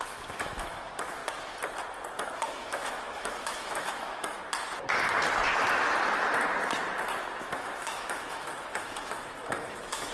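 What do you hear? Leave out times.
Table tennis rally.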